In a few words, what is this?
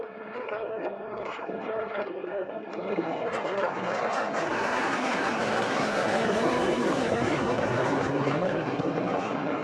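jet engine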